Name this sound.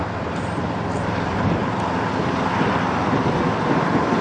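semi truck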